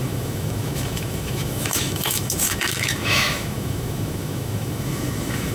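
Trading cards being handled, with a few faint clicks about one and a half to two and a half seconds in and a brief soft slide just after, between stretches of near silence.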